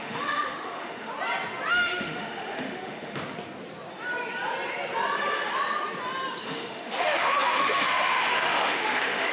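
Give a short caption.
Gym sounds of a basketball game on a hardwood court: the ball bouncing, short knocks and squeaks from the play, and players' and spectators' voices echoing in the large hall.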